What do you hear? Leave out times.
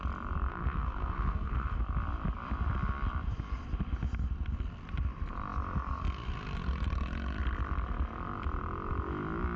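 Dirt bike engine running hard on a motocross track.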